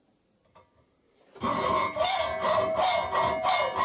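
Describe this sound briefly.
Hacksaw cutting aluminium angle clamped in a bench vise.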